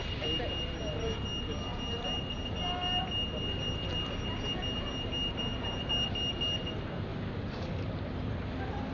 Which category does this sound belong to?
Soundscapes > Urban